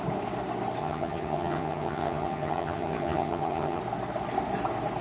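Hot oil bubbling and sizzling steadily in a Masterbuilt Butterball XL electric fryer around a whole turkey just lowered into it.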